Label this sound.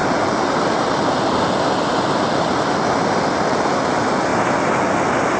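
propane torch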